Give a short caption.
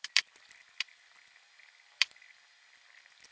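Scattered sharp taps and knocks on a tabletop from handling a glass of melted candy melts and setting candy-dipped strawberries down.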